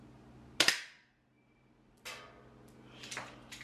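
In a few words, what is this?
airsoft pistol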